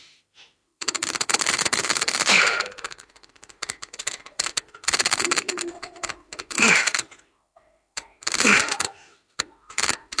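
Rapid rattling clicks of something knocking against headphones as the lifter shakes under strain, in bursts of a second or two with short gaps between, with strained grunts inside some of the bursts.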